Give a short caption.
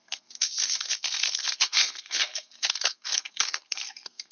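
Foil wrapper of a hockey card pack being torn open and crumpled by hand: a few light clicks.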